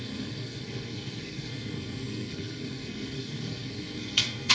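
Two sharp metallic clinks close together near the end, the second ringing briefly: something knocking the rim of a stainless steel stockpot. Under them is a steady low rumble.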